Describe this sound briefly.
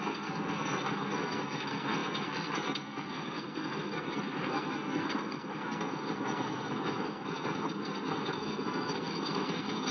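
Ruston Proctor steam traction engine running along the road towing a trailer, growing louder as it draws near.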